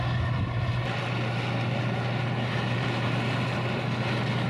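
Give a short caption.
Steady whine of a multirotor camera drone's propellers over the running CASE IH 2166 Axial-Flow combine harvesting corn. The sound grows gradually louder as the combine comes closer.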